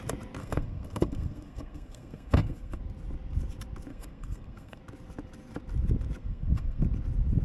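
Aluminium foil takeaway tray's crimped rim being bent back by hand to free its cardboard lid: crinkling foil and irregular sharp clicks, the loudest about two and a half seconds in.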